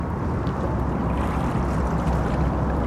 Asker, Norway, at the highway
Nesbru, Norway